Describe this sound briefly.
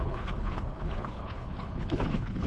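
Steady wind rumble on the microphone with tyres rolling over a gravel trail, recorded from a moving e-bike.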